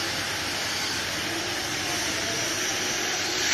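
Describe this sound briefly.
Oxy-fuel gas cutting torch blowing steadily as it cuts through steel plate, a constant hissing rush of gas and oxygen jet.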